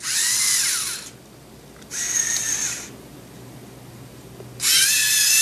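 LEGO Mindstorms EV3 GRIPP3R robot's servo motors and plastic gears whining in three bursts of about a second each, as it drives and works its gripper arms under infrared remote control. The pitch shifts in the first burst, and the last burst is the longest.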